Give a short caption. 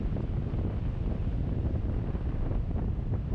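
Steady wind buffeting the microphone of a 4x4 driving slowly along a sand beach. Surf breaks along the shore close by.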